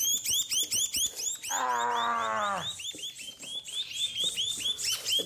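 Young songbirds chirping fast and repeatedly, about five short falling chirps a second. About two seconds in, a loud, drawn-out low cry lasts about a second and drops in pitch at the end.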